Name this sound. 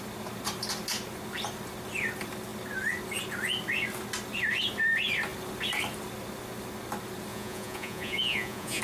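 budgie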